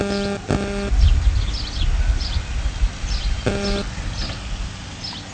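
Small birds chirping over and over in the background. Three short squeaky tones cut through, about half a second, a second and a quarter, and three and a half seconds in, with some low handling rumble near the start.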